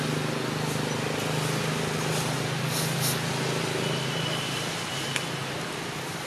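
Steady low mechanical hum, like an engine running, under a background hiss; it eases off about five seconds in.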